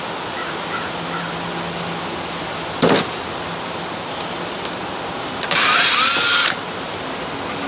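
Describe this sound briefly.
Power drill driving 2-inch drywall screws straight into a bubble-glass concrete block, the screws threading into the block.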